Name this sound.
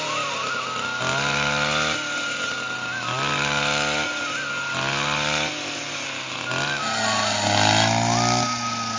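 brush cutter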